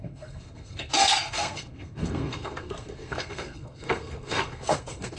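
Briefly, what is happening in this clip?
Kitchen clatter of cookware and utensils.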